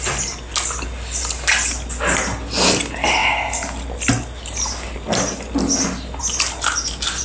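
Close-up eating sounds: wet chewing and lip-smacking with irregular short crunches and clicks as food is bitten and chewed.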